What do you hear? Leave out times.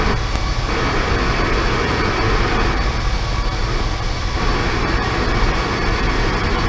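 Audio picked up by a fiber-optic distributed acoustic sensing cable: steady noise from a substation control house.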